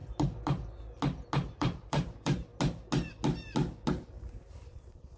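A hammer drives a nail into a Versetta Stone siding panel at its top edge with about a dozen quick, even blows, roughly three a second, stopping about four seconds in.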